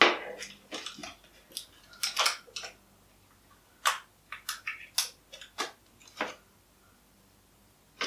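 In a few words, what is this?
handling noise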